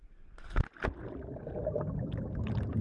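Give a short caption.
A GoPro plunging into the sea with a cliff jumper.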